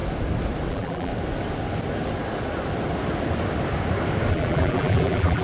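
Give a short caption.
Airbus A340-300 airliner on its landing rollout just after touchdown.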